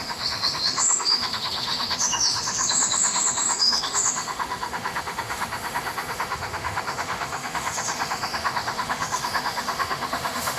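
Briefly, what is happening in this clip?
LMS Coronation-class four-cylinder Pacific steam locomotive No. 6233 Duchess of Sutherland working hard up a steep gradient, its exhaust a steady rush that grows louder as it approaches.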